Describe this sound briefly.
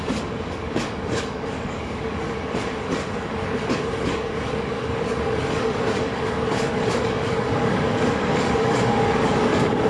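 Loaded coal wagons of a freight train rolling past, wheels clicking over rail joints with a steady wheel squeal.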